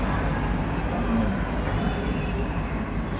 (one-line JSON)
{"title": "rue Bancel, Lyon, France - Applaudissement de 20h lors du Confinement 2020", "date": "2020-03-19 20:00:00", "description": "Applaudissement de 20h pour encourager les soignants lors du Confinement 2020 lié au Covid-19", "latitude": "45.75", "longitude": "4.84", "altitude": "173", "timezone": "Europe/Paris"}